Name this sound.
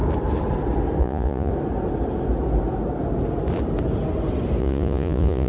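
wind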